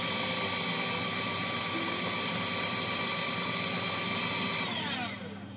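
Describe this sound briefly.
KitchenAid stand mixer's motor spinning up.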